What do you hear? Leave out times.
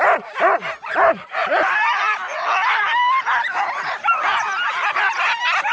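A team of sled dogs in harness barking and yipping all at once, a continuous excited clamour of many overlapping high yelps and barks, the sound of dogs hooked up and eager to run.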